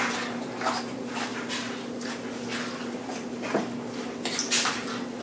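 Soft, wet squishing and slapping of sliced jicama being mixed into a cheese, ham and chicken-stock mixture in a bowl, with one sharp knock near the end.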